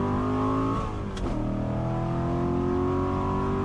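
2019 Chevrolet Corvette Grand Sport's 6.2-litre V8 under hard acceleration through the 7-speed manual: revs climb, drop sharply at a gear change about a second in, then climb steadily again.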